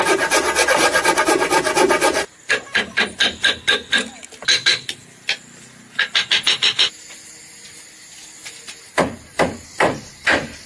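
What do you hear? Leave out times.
Hand tools working wooden boards.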